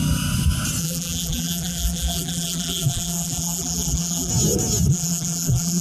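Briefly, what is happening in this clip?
Borewell drilling rig machinery running.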